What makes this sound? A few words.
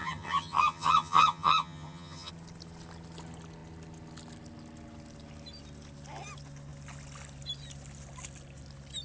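gull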